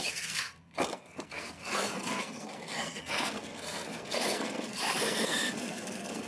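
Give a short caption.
Losi LMT radio-controlled monster truck driving on dirt on a 2S battery: its brushless electric motor whines up and down in pitch with the throttle, over the noise of the tires on the dirt.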